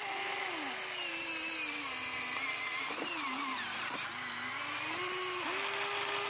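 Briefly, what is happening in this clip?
Huina radio-controlled model excavator's electric gear motors whining as the arm and bucket dig into dry soil, the pitch sagging and recovering as each motion starts, takes up load and stops.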